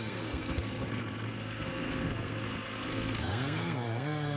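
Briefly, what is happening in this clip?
Chainsaw engine running under load.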